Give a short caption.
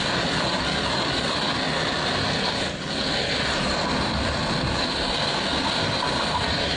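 Handheld gas-cartridge blowtorch burning with a steady hiss as its flame is swept over a car's plastic bumper.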